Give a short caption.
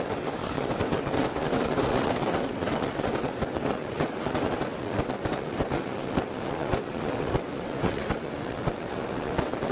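Aerial fireworks display: a dense, unbroken barrage of bangs and crackling from shells bursting overhead.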